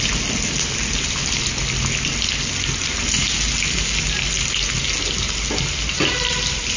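Chopped onion sizzling in hot oil in a kadhai with mustard seeds and cumin, a steady frying hiss dotted with small crackles and pops.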